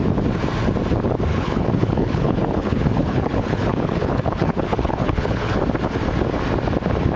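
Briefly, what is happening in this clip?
Wind buffeting the microphone over the steady rumble of city street traffic, heard from a car driving through it.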